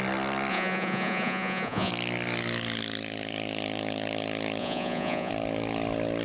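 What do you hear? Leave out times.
Motorcycle engine running out on the ice, its pitch rising as it revs and accelerates.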